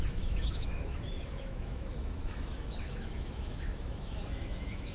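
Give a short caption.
Small birds chirping and singing in short bursts over a low, steady outdoor rumble.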